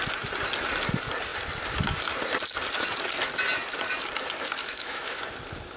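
Bicycle riding over a dirt singletrack trail: tyres crunching over the loose surface, with scattered clicks and rattles from the bike and a few low wind thumps on the microphone. The sound drops away abruptly near the end.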